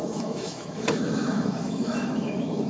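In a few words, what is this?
ambience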